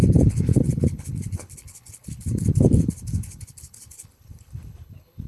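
Low rumbling, rubbing noise on the microphone in a few loud bursts, with a fast even ticking in the highs that stops about four seconds in.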